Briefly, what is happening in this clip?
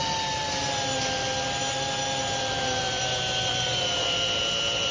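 Pneumatic angle grinder with a tungsten-alloy milling disc cutting metal: a loud, steady high whine that sinks slowly in pitch as the disc bites and the tool comes under load.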